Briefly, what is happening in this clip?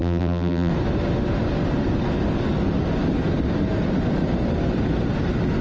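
Adventure motorcycle riding at a steady pace: engine running under a steady rush of wind noise.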